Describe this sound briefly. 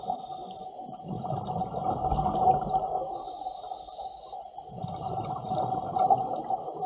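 Scuba diver breathing underwater through a regulator.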